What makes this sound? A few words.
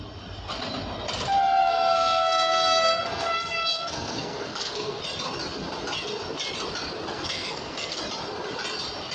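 passenger train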